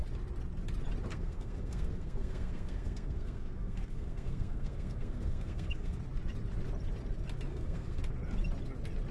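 A motorhome driving on a bumpy unpaved dirt road, heard from inside the cab: a steady low rumble with irregular rattles and clicks from the vehicle.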